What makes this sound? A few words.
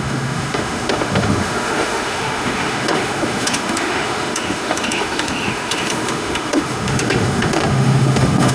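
hand tools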